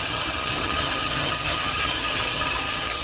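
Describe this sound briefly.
Cabinet table saw running, its blade ripping a long wooden panel fed along the rip fence.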